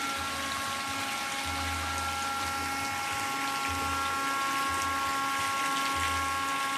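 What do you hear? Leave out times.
Paddlewheel aerator running on a fish pond: a steady electric motor and gearbox whine made of several held tones, over continuous churning, splashing water.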